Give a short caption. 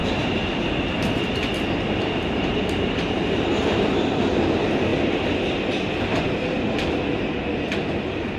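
Kawasaki R142A subway car running through a tunnel, heard from inside the car: a steady rumble and rattle of wheels on rail, with occasional sharp clicks and a faint high whine held throughout.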